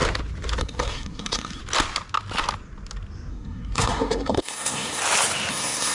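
Nerf Mega foam dart blaster firing three sharp snaps about two seconds apart, with smaller clicks and rattles between the shots. After a sudden cut, a little over four seconds in, comes a soft rustling of grass and dry leaves.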